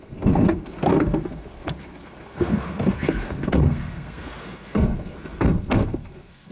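Car doors opening and slamming shut, with about nine thuds and rustling as several people clamber into the car's seats.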